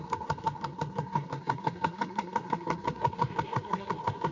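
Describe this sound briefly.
Kerosene-burning tractor engine idling with an even, regular beat.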